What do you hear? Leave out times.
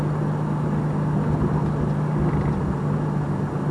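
Semi-truck's diesel engine running steadily at low speed: a continuous low drone.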